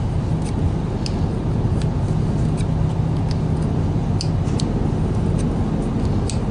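Irregular light metal clicks of an open-end wrench and pliers working a compression battery-cable lug as its compression union is turned in, a few sharper clicks around the middle. A steady low hum runs underneath.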